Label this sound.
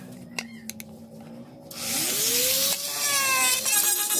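rotary tool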